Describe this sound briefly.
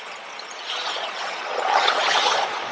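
Small ocean waves breaking and washing up over a beach of shells and pebbles.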